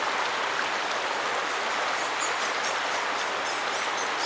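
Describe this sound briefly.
Shallow river running steadily over rocks, an even rushing of water.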